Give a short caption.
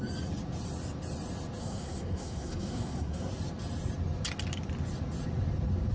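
Aerosol can of white touch-up paint spraying in a run of short passes, a steady hiss broken by brief pauses.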